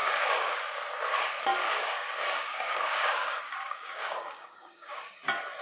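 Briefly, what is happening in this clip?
Peas, mushrooms and masala sizzling in a steel pressure cooker while a wooden spatula stirs and scrapes them.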